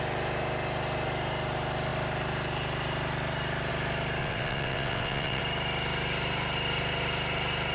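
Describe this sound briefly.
John Deere 14SB walk-behind rotary lawn mower's small single-cylinder engine running steadily, loud and even with no change in speed. Per the owner, the engine runs well.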